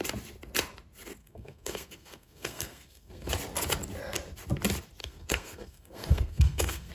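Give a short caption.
Plastic clicking and clattering of a Lego-brick Rubik's cube being twisted by hand.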